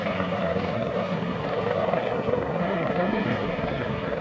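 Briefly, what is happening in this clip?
Bell 412 twin-engine helicopter with a four-blade main rotor flying past, its rotor and turbines running steadily.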